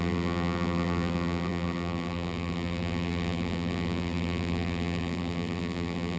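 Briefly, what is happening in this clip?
de Havilland DHC-2 Beaver's radial engine and propeller droning steadily in flight, heard inside the cabin.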